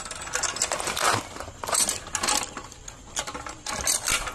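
Hand-operated ratchet cable puller (come-along winch) being handled: irregular metallic clicks and clanks from its steel frame, handle, hook and ratchet parts. The sharpest knocks come about four seconds in.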